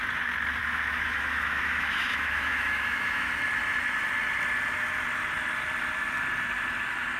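N-scale model freight train running past at full throttle, hauled by ScaleTrains GE ET44AC locomotives with onboard diesel sound: a steady rushing noise. A low rumble fades out about two and a half seconds in, and a thin steady whine starts then.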